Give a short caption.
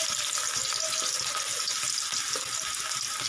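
Chopped onions frying in hot oil in a metal kadai: a steady sizzling hiss with scattered crackles, as a spatula stirs them around the pan.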